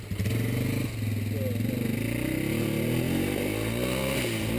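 ATV engine running, then revved: its pitch climbs steadily from about one and a half seconds in and falls back near the end.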